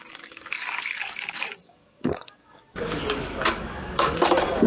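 Water poured from a plastic bottle into a glass, splashing for about the first two seconds. Several sharp clicks and knocks follow as the bottle and glass are handled and set down on a plastic table.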